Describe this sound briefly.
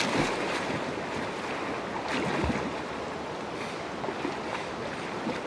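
Water lapping with wind on the microphone, and several louder splashes from a kayak paddle and hull worked hard on flat river water.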